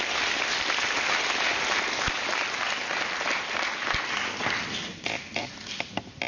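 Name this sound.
applause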